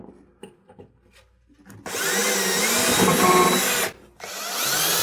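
Cordless drill boring screw holes in a fiberglass shower wall: two runs of about two seconds each, the first starting about one and a half seconds in and the second near the end, after a few faint clicks while the bit is set in place.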